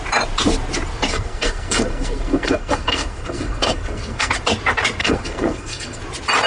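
Two wooden spatulas knocking and scraping against a metal wok as leafy greens and squid are tossed, in irregular clacks a few times a second, with one louder knock near the end.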